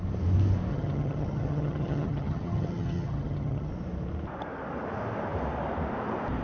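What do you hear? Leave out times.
Outdoor street ambience with wind buffeting the microphone in low rumbles.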